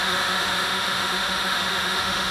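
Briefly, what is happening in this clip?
DJI Phantom 1 quadcopter's four brushless motors and propellers, heard close from the onboard camera.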